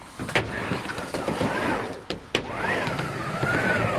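Wheels rolling on a skate ramp, a hum that rises and falls in pitch as the rider swings up and down the transitions, with a few sharp clacks against the ramp.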